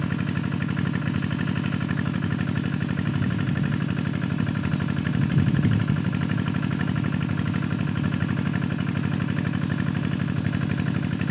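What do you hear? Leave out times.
A steady engine-like drone, holding an even pitch and level.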